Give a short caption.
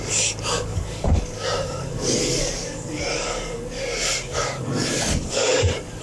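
A man breathing hard and wheezing from the exertion of burpees, near exhaustion.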